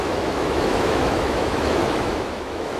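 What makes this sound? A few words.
noise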